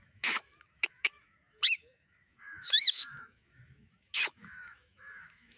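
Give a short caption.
Rose-ringed parakeets screeching: four loud, harsh calls.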